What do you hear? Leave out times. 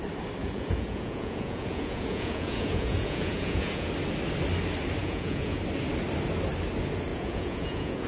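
Subway train running, heard from inside the car: a steady loud rumble of wheels on rails.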